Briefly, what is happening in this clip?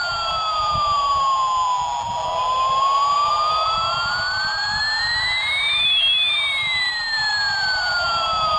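Slow wailing siren sound.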